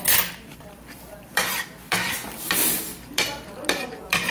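Metal spoon scraping and clinking on a plate while scooping up leftover sauce, in a string of sharp strokes roughly every half second.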